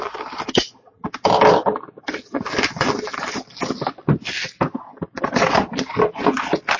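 A box of Fleer Showcase hockey cards being torn open: its packaging ripped and crinkled by hand in a run of short, irregular tears.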